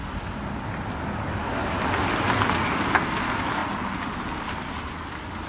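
An SUV passing close by on wet, slushy asphalt: the hiss of its tyres on the wet road swells as it comes alongside and fades as it drives away. A single sharp click about halfway through.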